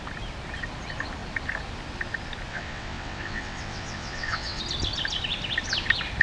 multitrack recording from the footbridge: soundscape mixed with hydrophone